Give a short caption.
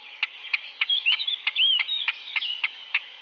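Great crested grebe calling.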